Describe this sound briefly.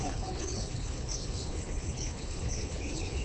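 Birds chirping and calling in a flooded riverside thicket: many short, high chirps repeating in quick runs, with a few lower gliding calls, over a faint low rumble.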